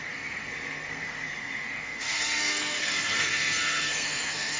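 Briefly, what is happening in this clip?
Sliding table saw running, its blade cutting through a wooden board.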